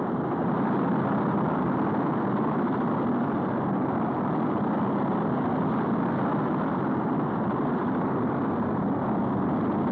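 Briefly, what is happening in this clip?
Saturn V first stage's five F-1 rocket engines firing at liftoff: a loud, steady, dense rushing noise with no let-up.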